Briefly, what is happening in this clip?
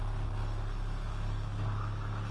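A machine motor running with a loud, steady low hum.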